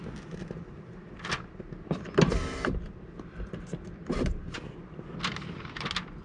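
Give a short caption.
Old window tint film being peeled off a car's glass: irregular crackles and scrapes.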